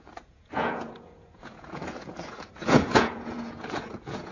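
A bag of charcoal being set into the steel firebox of an offset smoker: paper rustling and scattered bumps, with a louder clunk about three seconds in.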